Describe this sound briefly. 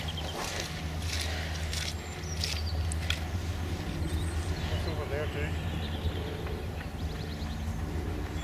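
Foxhounds giving tongue as the pack runs: distant baying.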